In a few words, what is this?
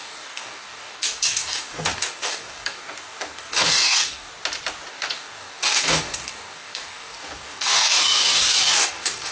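cordless drill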